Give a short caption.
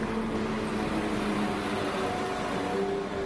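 Diesel train engine running, a steady drone with several held tones.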